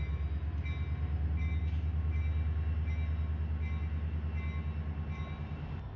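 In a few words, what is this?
diesel locomotive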